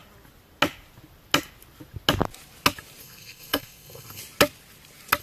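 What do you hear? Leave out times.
A broad-bladed knife chopping at a green bamboo stick held on a wooden log, making sharp separate chops.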